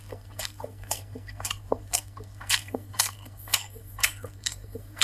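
Close-miked chewing of a steamed chicken momo: wet, clicking mouth sounds in a steady rhythm of about two a second, over a constant low hum.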